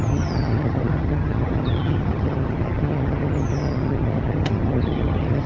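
A songbird calling outdoors: short falling whistles, about four of them, one every second and a half or so. Under them runs a steady low rush of wind and ambient noise.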